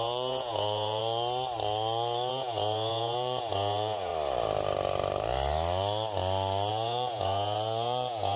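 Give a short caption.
Stihl MS070 two-stroke chainsaw ripping a coconut palm trunk lengthwise into planks.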